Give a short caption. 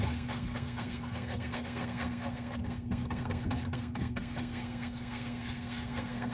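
Paintbrush bristles rubbing and scrubbing thin acrylic paint across a stretched canvas in continuous strokes while blending clouds.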